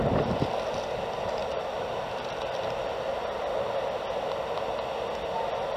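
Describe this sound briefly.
Strong gusty wind buffeting the microphone: a rushing rumble that swells and eases with each gust.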